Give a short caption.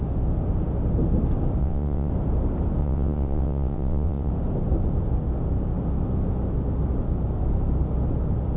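Mercedes-Benz Actros 1848 truck heard from inside its cab while cruising at about 90 km/h: a steady, low drone of engine and road noise.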